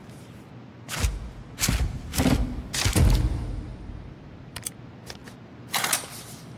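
Handling sounds of small scale models moved and twisted by hand. A run of four thumps and swishes comes in the first half, the loudest a little after three seconds, then a few sharp clicks and snaps near the end.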